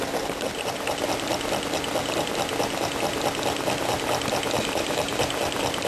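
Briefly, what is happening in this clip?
Small homemade Stirling engine running steadily, its crank and wire linkages ticking in a rapid, even rhythm over a steady low hum.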